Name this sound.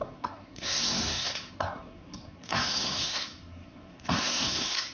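cordless drill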